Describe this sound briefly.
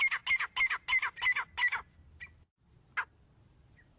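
Grey francolins calling loudly.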